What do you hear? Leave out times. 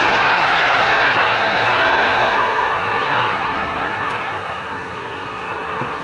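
A Boeing 737-700's CFM56-7B jet engines on the landing rollout.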